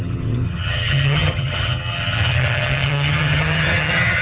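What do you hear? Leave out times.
Two-stroke racing kart engine heard onboard, revving up along the straights and dropping in pitch as it slows for corners, over and over.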